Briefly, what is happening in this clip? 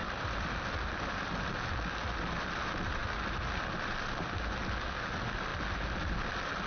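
Heavy rain pelting a car's roof and windshield, heard from inside the cabin as a dense, steady hiss over a low rumble from the moving car.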